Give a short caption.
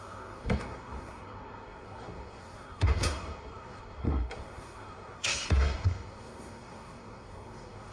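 A few knocks and thumps from kitchen fittings being handled.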